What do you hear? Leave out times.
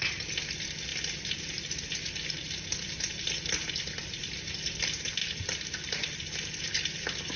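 Steady rain on window glass: a dense, even hiss of rainfall with many small, sharp taps of individual drops scattered throughout.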